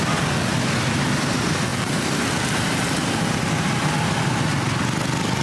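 Steady running of a vehicle engine close by, a constant low hum under a hiss, unchanging throughout.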